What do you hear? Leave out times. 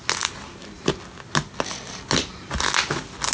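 Fingers poking and squeezing fluffy glitter slime with small beads in it, making irregular sharp pops and crackles.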